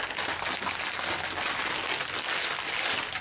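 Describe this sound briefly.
Vacuum-sealed plastic bag of wood-fill PLA 3D-printer filament being opened by hand: a continuous crinkling, crackling rustle of plastic packaging.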